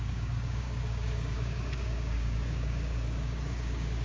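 1986 Porsche 944 Turbo's turbocharged 2.5-litre four-cylinder idling steadily through its B&B exhaust, a low even rumble.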